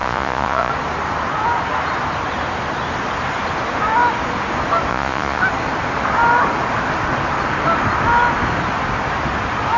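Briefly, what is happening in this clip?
Waterfowl calling.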